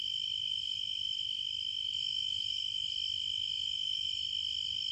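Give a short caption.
A steady, unbroken chorus of trilling insects, high-pitched and even.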